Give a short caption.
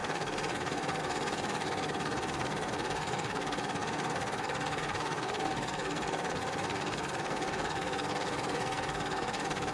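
A steady mechanical whirr with a constant high hum, unchanging and with no breaks.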